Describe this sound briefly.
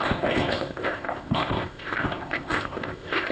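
Irregular small clicks and light metallic rattles of a slotted steel hose clamp being handled and worked onto the plastic pump housing of a dishwasher.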